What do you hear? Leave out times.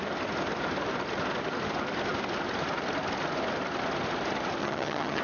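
Antique crawler tractor engines, a C.L. Best 30 in the lead, running steadily as the tractors drive slowly past.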